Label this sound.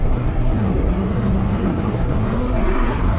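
car interior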